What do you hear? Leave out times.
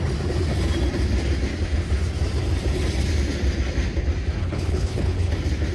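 Covered hopper cars of a freight grain train rolling past close by: a steady, loud rumble of steel wheels on rail, with wheels clicking over the rail joints.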